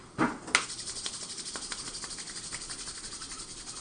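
A click, then a steady high hiss with a fine, even flutter that carries on to the end.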